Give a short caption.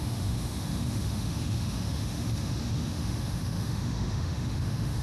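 Cicadas singing in the trees.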